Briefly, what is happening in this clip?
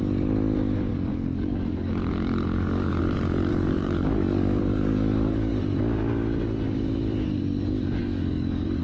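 Motorcycle engine running steadily, its pitch rising and falling a little with the throttle.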